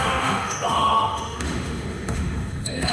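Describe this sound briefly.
A basketball being dribbled on a gym's hardwood court.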